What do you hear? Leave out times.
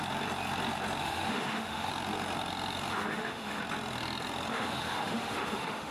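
Kubota M9540 tractor's four-cylinder diesel engine running steadily while working the field, its pitch shifting up and down a few times, with scattered short knocks and clatter over it.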